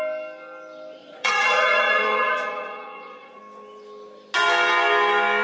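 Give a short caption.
Church bells from an eight-bell ring in D-flat cast by Crespi in 1951, swung on wheels and rung one at a time in a solemn bell concert. Four separate strokes, each striking suddenly and ringing on with a long fading hum.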